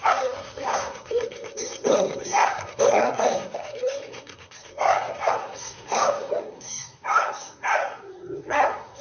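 Dogs barking repeatedly in a shelter kennel block, several barks a second with brief pauses between runs.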